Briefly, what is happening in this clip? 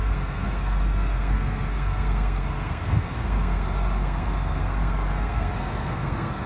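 Road traffic.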